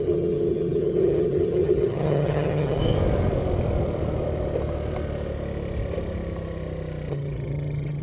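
Small motor scooter engine running while riding at low speed, with a thin steady whine that stops about one and a half seconds in; the engine then grows gradually quieter.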